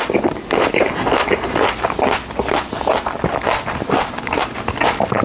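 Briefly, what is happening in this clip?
Close-up chewing and biting of whole cherry tomatoes: a steady run of wet mouth clicks and smacks as the skins are bitten through and the flesh is chewed.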